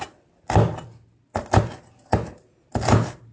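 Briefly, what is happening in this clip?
Stainless steel cleaver chopping green chilies on a plastic cutting board.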